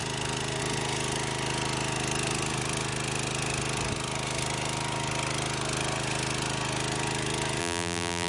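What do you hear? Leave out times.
Casorzo two-wheel walking tractor's small engine running steadily under load as its rotating disc plow cuts a furrow through sod.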